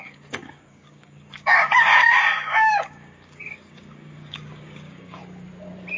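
A rooster crowing once, loud and about a second and a half long, with a falling end. A low steady hum runs underneath.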